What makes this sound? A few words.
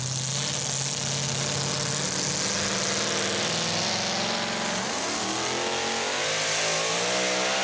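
pulling tractor engine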